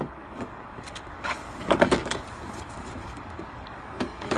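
Nissan Qashqai's plastic tailgate trim panel knocking and clicking as it is pressed and worked into place on the tailgate, with a cluster of sharper knocks about two seconds in and a few more near the end.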